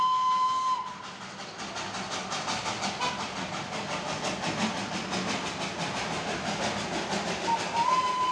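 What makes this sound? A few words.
steam locomotive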